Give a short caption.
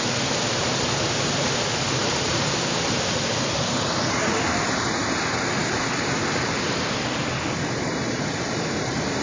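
Steady rush of white water as a shallow mountain stream spills over a low rocky ledge in a row of small cascades.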